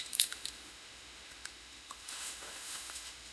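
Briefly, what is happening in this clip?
Scattered short clicks and soft rustles of a phone being handled close to its microphone, over a low steady hum.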